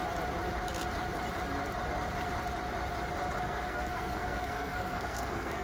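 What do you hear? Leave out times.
Stationary MÁV Bzmot (class 117) diesel railcar idling with a steady hum and a faint clicks or two.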